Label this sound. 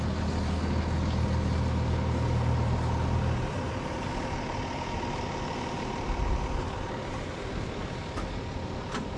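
engine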